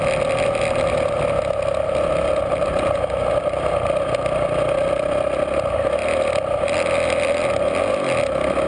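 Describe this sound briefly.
Honda CRF450 single-cylinder four-stroke flat-track racing motorcycle engine running hard at speed, heard from the rider's helmet camera with rushing noise.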